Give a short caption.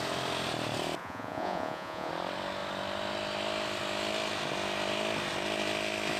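Dirt bike engine running and revving, its pitch rising and falling with the throttle and growing louder as the bike approaches.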